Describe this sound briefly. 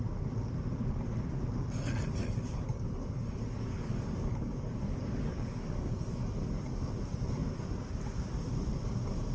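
Steady low rumble of wind buffeting the microphone of a camera riding along on a moving bicycle, mixed with road noise from the wet street and the traffic ahead.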